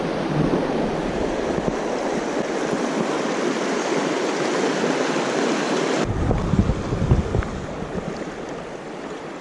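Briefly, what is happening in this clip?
River rapids rushing steadily over rocks, starting abruptly.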